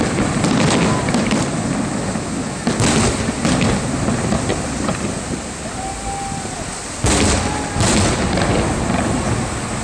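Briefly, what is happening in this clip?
Aerial fireworks shells bursting: a run of booms and crackles.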